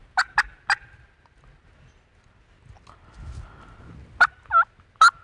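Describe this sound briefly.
Turkey yelps and sharp cutting notes in two quick runs.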